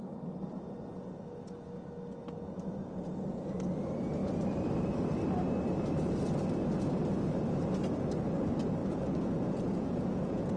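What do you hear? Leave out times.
Airbus A320 jet engines heard from inside the cabin over the wing, spooling up to takeoff thrust.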